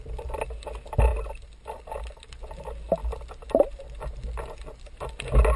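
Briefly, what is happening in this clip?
Muffled underwater noise heard through an action camera's waterproof housing: water rushing past, with many irregular knocks and clicks as the speargun and diver move.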